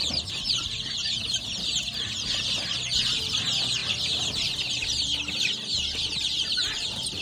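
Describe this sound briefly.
A brood of 17-day-old desi chicken chicks peeping constantly, many short high chirps overlapping into a dense chorus. They are hungry chicks calling for feed and water, their feeders empty.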